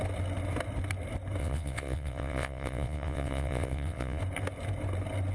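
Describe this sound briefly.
Steady, loud rumble and wind noise from a rear-facing GoPro Hero 2 on a bicycle's seat post while the bike rides along a concrete path: tyre and road vibration carried up through the frame, mixed with wind on the camera.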